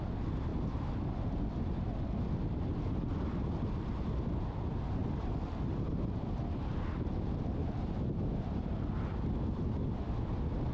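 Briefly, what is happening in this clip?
A car driving at steady speed: an even low rumble of road and wind noise.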